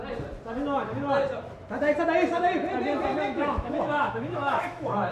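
Voices calling out without a break during a police advance under fire, then a single loud bang near the end.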